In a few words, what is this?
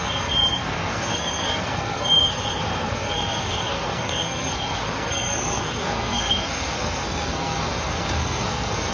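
reversing alarm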